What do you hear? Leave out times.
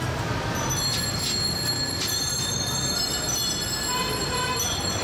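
Busy street noise of traffic and voices.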